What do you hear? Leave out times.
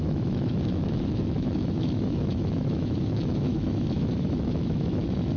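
Steady deep rumble inside a jet airliner's cabin as its engines run and the plane rolls along the runway for takeoff.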